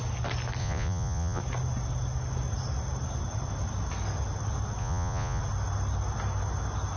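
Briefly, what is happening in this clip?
Steady high-pitched insect chorus running throughout.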